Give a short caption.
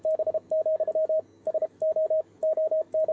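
Morse code (CW) sent on a home-made 3D-printed single-lever paddle: the radio's single steady tone keyed on and off in quick dots and dashes, almost without pause.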